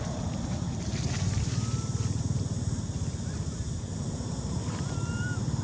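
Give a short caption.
Outdoor ambience: a steady noisy rumble.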